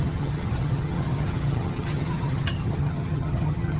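Tour boat's engine running with a steady low drone. Two light clinks come around the middle.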